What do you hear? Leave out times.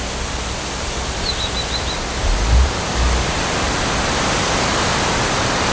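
Steady rushing noise with a low engine rumble, heard from inside a vehicle's cabin.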